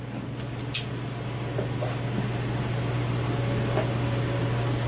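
Steady low mechanical hum, like a fan or other running machine in the background, with a short click about a second in and a few faint ticks.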